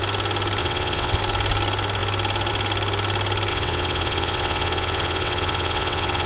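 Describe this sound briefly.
Super 8 film projector running: a steady motor hum and whir that never changes, with a few faint ticks.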